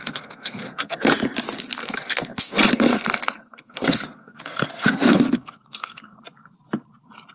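Fluffy shaving-cream slime being squeezed and kneaded in the hands right against the microphone, in irregular bursts that grow sparser and quieter near the end.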